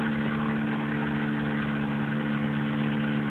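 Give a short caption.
Boat engine running steadily.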